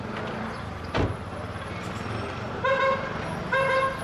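Car running with a steady low rumble, a single sharp knock about a second in, then two short horn toots near the end.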